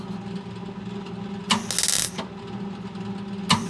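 MIG welder laying two short tack welds on a steel sill patch plate: two sharp crackling bursts of under a second each, about two seconds in and again near the end, over a steady low hum. The welds are kept this short to limit heat, so the new panel doesn't distort or burn through.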